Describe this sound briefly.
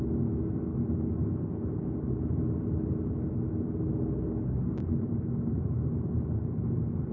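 Steady rumble of a car driving at low speed, heard from inside the cabin: engine hum and tyre noise.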